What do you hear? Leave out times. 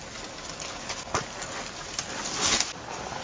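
Rustling of dry leaves and brush with irregular snaps, cracks and knocks of twigs and wooden poles, as a person moves about on leaf litter and handles branches and a pole ladder.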